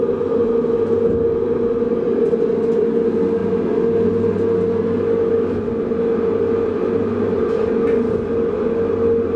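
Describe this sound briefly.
Deve-Schindler telescopic hydraulic elevator running: a steady, loud hum from the hydraulic pump and motor, heard from inside the moving car. A few light clicks sound over the hum.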